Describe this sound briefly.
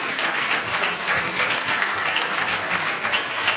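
Audience applauding.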